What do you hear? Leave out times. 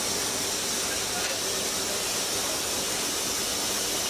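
Banker locomotive being detached at a station platform: a steady loud hiss of air and running machinery, with a faint click or two.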